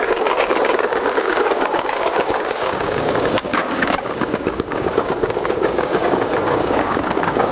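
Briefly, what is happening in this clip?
Skateboard wheels rolling over a concrete sidewalk in a steady, continuous rumble, with a few sharp clacks of the board.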